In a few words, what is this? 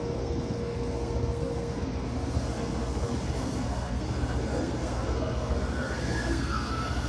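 engine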